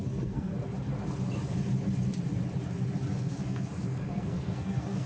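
Steady low hum of the charcoal grill's rotisserie motor turning a row of geared skewers.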